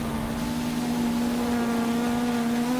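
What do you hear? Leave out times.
Multirotor drone's electric motors and propellers humming steadily, heard through its own onboard camera, with wind rushing over the microphone.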